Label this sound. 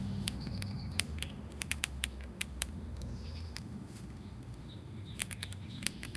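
squirrel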